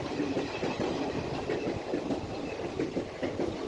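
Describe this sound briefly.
Express train coaches of Indian Railways passing at speed, their steel wheels clattering over the rail joints in a continuous run of clicks.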